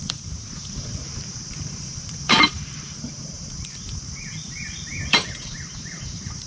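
Two sharp metallic knocks, about three seconds apart, as a cast-iron pie iron is set down and shifted on a metal campfire grill grate. Crickets chirr steadily underneath.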